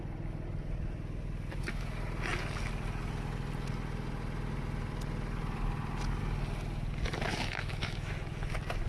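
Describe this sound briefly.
Steady low mechanical hum, with a few short clicks and scrapes.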